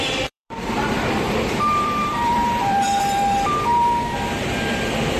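Loud steady rumble and hiss of a passenger train journey, cutting out for a moment just before half a second in. From about one and a half to four seconds in, a short chime of clear single tones steps down in pitch, then repeats in part.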